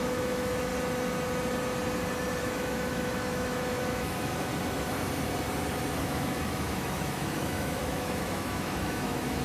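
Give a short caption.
Fully automatic horizontal hydraulic baler running: a steady machine hum with a steady whine from its hydraulic power unit.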